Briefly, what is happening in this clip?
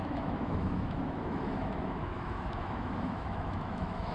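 Steady rush of wind and road noise from riding a road bike, heard on the rider's camera microphone.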